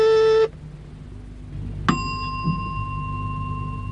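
A lift call-button buzzer sounds for about half a second. About two seconds later a single bell ding rings out and fades slowly, the lift arriving, over a low hum.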